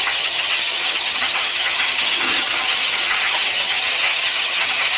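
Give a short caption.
Hot oil sizzling and crackling steadily in a cooking pan.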